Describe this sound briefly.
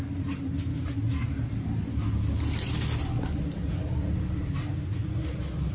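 A steady low rumble and hum.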